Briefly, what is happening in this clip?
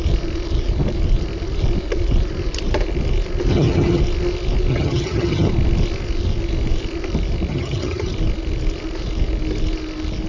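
Wind buffeting and road rumble picked up by a bicycle-mounted camera while riding, with a steady hum underneath and a few sharp clicks from bumps.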